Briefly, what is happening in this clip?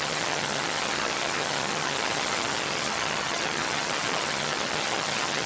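Amicalola Falls, a tall cascading waterfall, sending water tumbling down over rock in a steady, unbroken rush.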